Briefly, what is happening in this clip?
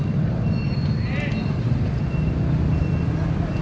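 Steady rumble of street traffic from motor vehicles.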